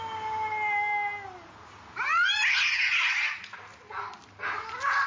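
Domestic cats in a territorial standoff: one long, drawn-out yowl that drops slightly in pitch as it ends. About one and a half seconds in comes a sudden loud burst of screeching as they break into a fight, followed by shorter squalls.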